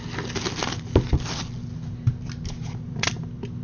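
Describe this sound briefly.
Plastic shrink wrap being torn and peeled off a cardboard trading-card box: a run of crinkling crackles and rustles.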